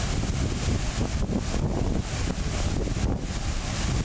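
Steady rush of the American Falls at Niagara, a thick wash of falling water, with wind buffeting the microphone in an uneven low rumble.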